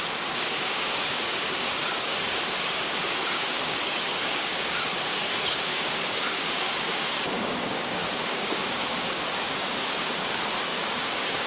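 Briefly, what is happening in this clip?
A steady rush of flowing river water.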